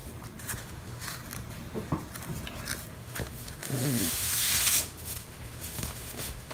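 A Scottish terrier puppy playing with a tennis ball on a tile floor: faint scattered clicks and scuffs of paws and mouth on the ball and floor. About halfway through comes a louder scraping rush lasting about a second, with a short wavering sound in it.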